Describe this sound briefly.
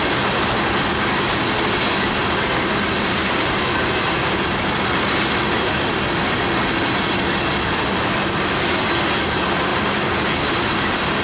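Steel wheels of a unit coal train's open-top coal cars rolling past at speed on the rails. A loud, steady rumble and rattle with no let-up.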